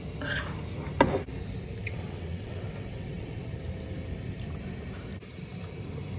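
Spatula stirring a stir-fry of beef meatballs and ground beef in a pan, the wet food squishing, with two short knocks or scrapes about a second in, over a steady low background noise.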